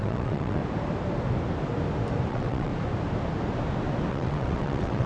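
Steady rushing of fast-flowing river water, an even, unbroken wash of noise.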